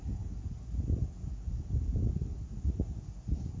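Pencil drawing short strokes on paper, an irregular run of low scratches with a few light taps.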